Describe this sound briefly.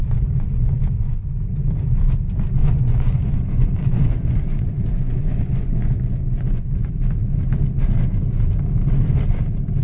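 Car driving along a rough dirt road, heard from inside the cabin: a steady low rumble of engine and tyres, with frequent small knocks and rattles from the uneven surface.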